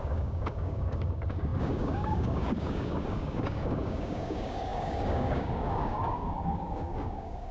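Matterhorn bobsled car running fast along its track: a heavy rumble with scattered clatter and wind across the microphone. A drawn-out higher tone rises and falls through the second half.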